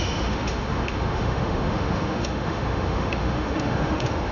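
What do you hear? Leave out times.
Small steel bolts and washers clinking and ringing as they are handled and pushed through a pump's air valve cover, with a few sharp ticks between.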